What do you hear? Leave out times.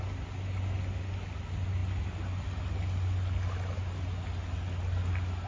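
A steady low hum under an even hiss of running, trickling water, with a few faint ticks scattered through it.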